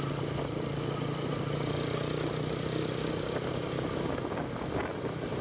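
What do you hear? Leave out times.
Motorcycle engine running steadily under way.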